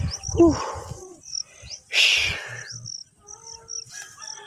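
High chirping from field insects, rapidly repeated. Low handling thumps on the phone microphone in the first second, and a loud brief rustle about two seconds in.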